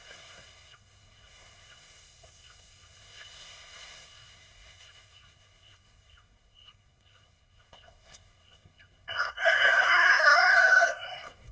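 A rooster crowing once, loud and about two seconds long, near the end. Before it, soft rustling of rice hull bedding and a sack, with scattered quiet clucks from chickens.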